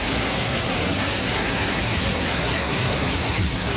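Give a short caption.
Floodwater rushing steadily, an even, unbroken noise.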